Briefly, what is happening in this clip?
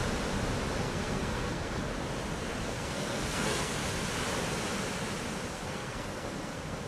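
Steady roar of heavy storm surf mixed with strong wind.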